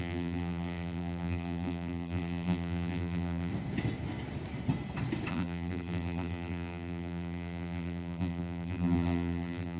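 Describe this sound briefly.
Coaches of the Ernakulam–Patna Superfast Express rolling past on a departing train: a steady rumble of wheels on rail, with scattered knocks as the wheels cross rail joints.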